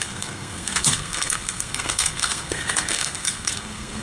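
Plastic Axis Megaminx puzzle being handled and turned, its pieces giving a run of faint clicks and rattles, the sharpest click about a second in.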